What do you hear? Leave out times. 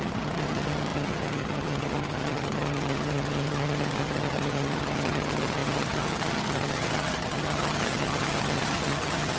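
Loud, steady engine noise mixed with a rush of wind and water, with no clear change in pitch.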